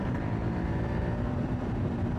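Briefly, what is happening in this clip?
KTM 890 Duke R's parallel-twin engine under way, its revs climbing and dropping several times as it is run up through the gears and shifted, with steady wind rush.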